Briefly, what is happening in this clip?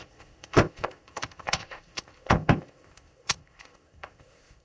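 Debris thrown up by a nearby missile explosion clattering down.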